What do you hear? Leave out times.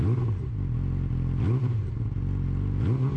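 Yamaha R6 inline-four sport bike engine, fitted with a straight-through slip-on exhaust, idling and being revved in a series of short throttle blips.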